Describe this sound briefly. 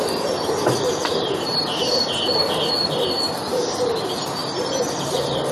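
Garden birdsong: a songbird sings short phrases of quick, evenly spaced high notes, repeated in spells with pauses between, over a steady low background noise.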